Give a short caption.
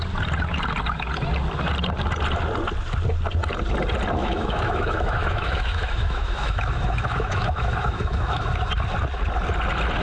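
Spring-fed stream rushing and splashing over rocks in a small cascade, heard from just above the water surface.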